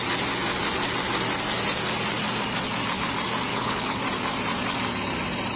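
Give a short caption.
Truck's diesel engine held steadily at high revs, sounding through a straight side exhaust pipe with three tips, as its noise level is measured at the pipe.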